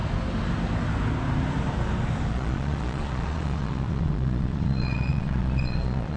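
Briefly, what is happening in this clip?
Street ambience.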